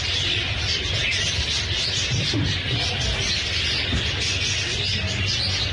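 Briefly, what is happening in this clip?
Continuous chirping and twittering of many small caged birds at once, white-eared bulbuls among them, over a low steady hum.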